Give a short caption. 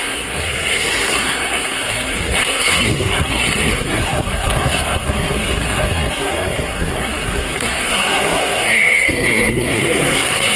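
Rushing wind noise and rumble on a player-worn action camera's microphone during skating play on ice.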